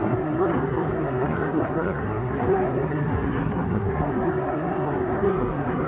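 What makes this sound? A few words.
motorcycle engine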